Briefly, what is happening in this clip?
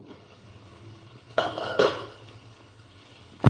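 Potato and radish-pod curry sizzling quietly in a kadhai as its glass lid is lifted off.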